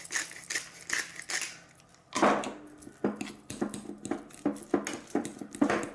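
A twist spice grinder cranked over a bowl, grinding in even strokes about two or three a second. After a short pause, a fork scrapes and clinks against a stainless steel bowl as it mashes butter with herbs.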